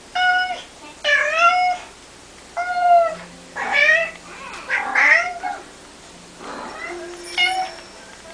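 Domestic tabby cat crying with a sock held in its mouth: about eight drawn-out meows, roughly one a second, then after a short pause two quieter ones.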